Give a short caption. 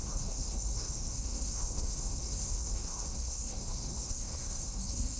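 Loud, steady chorus of cicadas, with gusts of wind rumbling on the microphone now and then.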